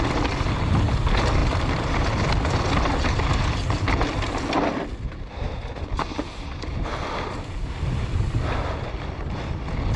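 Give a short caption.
Mountain bike descending a loose, rocky dirt trail at speed: wind buffets the microphone while the tyres crunch over gravel and the bike rattles with frequent sharp knocks over rocks and bumps.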